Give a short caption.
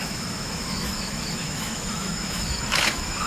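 Steady, high insect drone.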